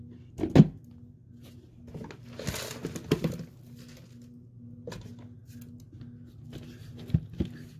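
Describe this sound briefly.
Hands scrunching and crunching a pile of vacuumed-up dust, lint, confetti and little gems.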